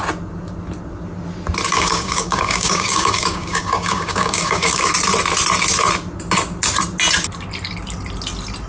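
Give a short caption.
Metal spoon stirring sauce in a stainless-steel bowl, scraping and clinking against the sides in a long spell.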